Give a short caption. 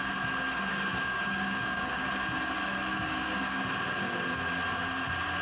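Breville Dual Boiler espresso machine's vibratory pump running steadily while a shot is pulled, a constant hum with a thin steady high tone over it.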